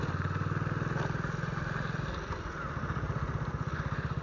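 Motorcycle engine running as the bike rides along, with a fast, even beat of exhaust pulses.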